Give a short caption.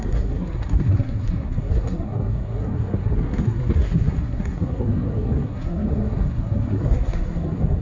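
Wind buffeting a mountain biker's camera microphone on a descent of a dirt singletrack, a constant deep rumble, with scattered knocks and rattles from the bike going over the trail.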